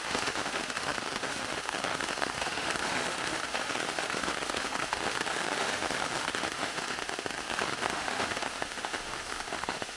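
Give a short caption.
Rain falling steadily as a dense patter of drops.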